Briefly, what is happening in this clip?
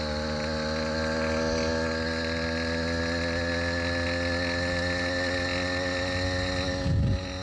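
Motorized bicycle's kit engine running hard under load up a long hill, its pitch creeping slowly higher.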